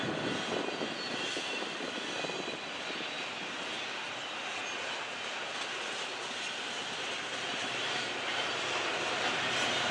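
Double-stack intermodal container cars of a CSX freight train rolling past: a steady rumble and rush of steel wheels on rail, growing louder near the end.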